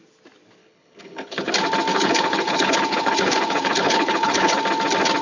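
Brother NQ900 computerised sewing machine starting up about one and a half seconds in and running steadily, sewing its sideways stitch: a steady motor whine with rapid, even needle ticks.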